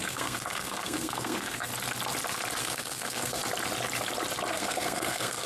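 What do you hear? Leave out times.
A breaded beef cachopo frying in hot sunflower oil in a pan, crackling and sizzling.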